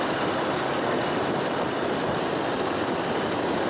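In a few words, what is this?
car wind noise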